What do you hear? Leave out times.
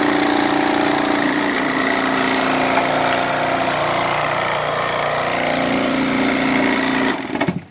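Homemade vibratory screen separator running: its vibration motor hums steadily while the metal drum and screen rattle with bouncing shavings.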